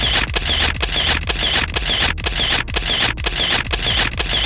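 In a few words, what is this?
camera shutter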